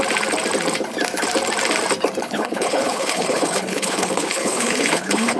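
Industrial sewing machine stitching fabric: a fast, steady run of needle strokes, with a few brief stops and restarts as the seam is guided round a curve.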